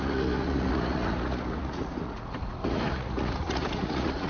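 Riding noise from an electric-converted Kawasaki KX 85 dirt bike: wind buffeting and knobby tyres rolling over dirt, with no engine sound. A faint motor whine fades out near the start, and a few sharp clicks and rattles come through about halfway in.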